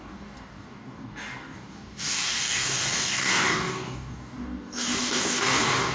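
Cordless drill with a Phillips bit driving screws into galvanized steel metal studs, in two runs: the first about two seconds, the second a little over one. The screws are used in place of rivets to join the stud frame.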